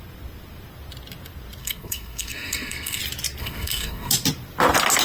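Small diecast toy cars clicking and clattering against a tabletop and each other as they are set down and picked up: a few faint clicks about one and a half seconds in, then a quick run of sharper clicks near the end.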